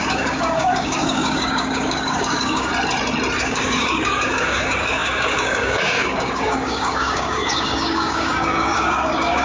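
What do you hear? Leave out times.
Mobile crane engine running steadily while it holds the steel gantry beam, under indistinct voices of workers. One sharp knock late on.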